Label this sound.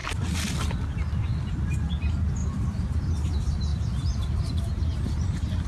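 footsteps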